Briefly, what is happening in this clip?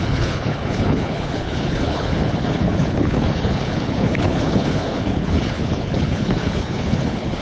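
Strong wind buffeting the microphone as a kiteboard planes across the sea, with water rushing and splashing against the board.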